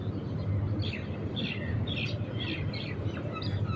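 Small birds chirping: a quick run of short, high, falling chirps starting about a second in, over a steady low hum.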